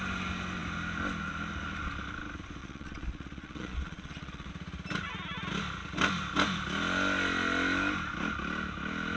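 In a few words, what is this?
dirt bike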